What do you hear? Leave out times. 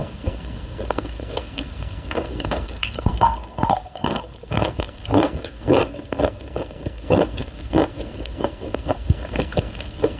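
Close-miked biting and chewing of dry pressed cream (powdered cream blocks).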